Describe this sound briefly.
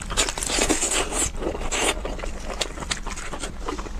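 Close-miked eating sounds: wet chewing, lip smacking and slurping on a glazed braised joint of meat on the bone, with the meat and skin being torn apart by hand and plastic gloves crinkling. A dense run of small clicks and crackles throughout, with no pauses.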